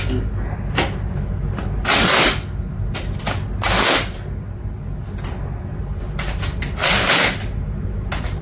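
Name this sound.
impact driver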